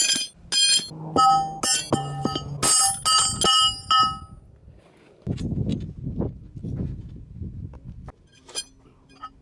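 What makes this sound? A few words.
metal parts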